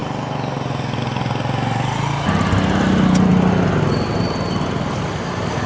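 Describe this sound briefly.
Outdoor ambience with a motor vehicle engine running in the background as a steady low hum.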